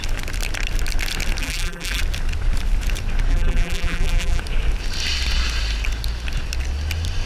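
Mitsubishi Lancer Evolution X's turbocharged four-cylinder engine and spinning tyres as the car drifts through deep snow, over a steady low rumble. A hiss swells about four and a half seconds in, and scattered crackling ticks run through it.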